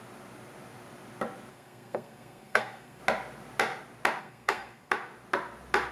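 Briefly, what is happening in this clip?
Spatula chopping a rope of cassava gnocchi dough on a stone countertop.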